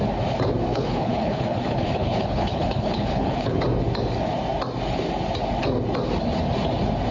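High-flame gas wok burner running steadily and loudly, with a metal spatula scraping and knocking against the wok as fried rice is stir-fried.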